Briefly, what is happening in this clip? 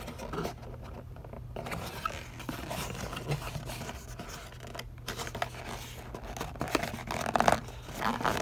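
Cardboard toy box and plastic packaging being handled and opened by hand.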